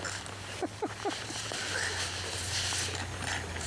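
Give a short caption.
Ice skate blades scraping over rough outdoor ice.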